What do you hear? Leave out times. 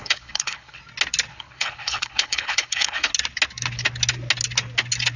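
Quick, irregular metallic clicks and clinks of a hand tool working the serpentine belt's tension adjuster screw, over a steady low hum.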